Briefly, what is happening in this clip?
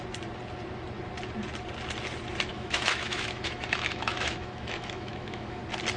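An advent calendar's wrapping being crinkled and torn open by hand.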